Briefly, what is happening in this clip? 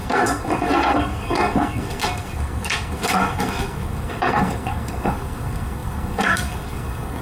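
Irregular metallic clinks, knocks and scraping of a steel tool working in the filler neck of a 2015 Honda Ruckus steel fuel tank, as the bent gas lip is straightened and opened out with a pipe expander so the cap will fit. The clinks come in scattered clusters with short pauses between.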